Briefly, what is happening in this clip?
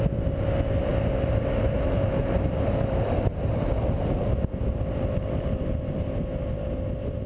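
Hyosung GT125 motorcycle's 125cc V-twin engine running at a steady highway cruise under heavy wind rumble on the microphone.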